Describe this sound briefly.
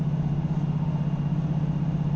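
Class 156 Super Sprinter diesel multiple unit in motion, heard from inside the passenger saloon: the underfloor Cummins six-cylinder diesel engine gives a steady, loud low drone.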